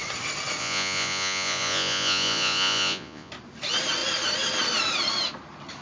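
Cordless drill driving screws into the wooden boards of a gate, running in two bursts: a longer one of about three seconds whose whine wavers and climbs in pitch, then a shorter one about a second later.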